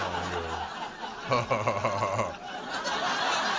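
Audience laughing: a couple of individual laughs stand out in the first two seconds, then broader laughter from the crowd swells about three seconds in.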